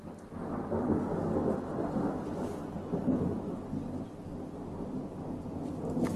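A long roll of thunder that swells about half a second in, rumbles on unevenly, and is cut off abruptly at the end.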